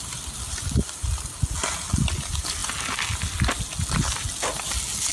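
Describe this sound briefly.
Marinated pork sizzling on a wire mesh grill over charcoal: a steady fat-and-juice hiss with scattered small crackles and pops.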